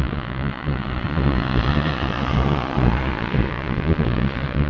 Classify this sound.
Soundscapes > Urban